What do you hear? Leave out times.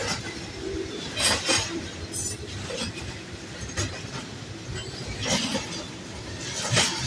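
Double-stack intermodal well cars of a freight train rolling past.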